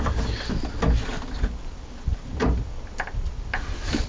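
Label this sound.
handling noise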